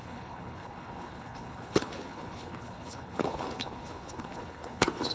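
Tennis ball being hit by rackets during a doubles rally: two sharp pops about three seconds apart, the second the louder, with fainter knocks between them.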